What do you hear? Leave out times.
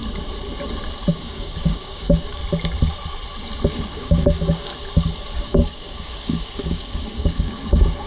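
Underwater sound picked up through a camera housing on a scuba dive.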